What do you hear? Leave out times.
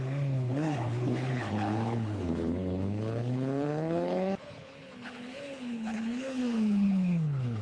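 Rally car engine revving hard, its pitch repeatedly dropping and climbing again as the car brakes, changes gear and accelerates through a tight junction.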